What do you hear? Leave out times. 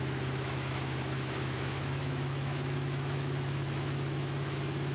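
Tow boat's inboard engine running at a steady pitch, with the rush of water from the wake.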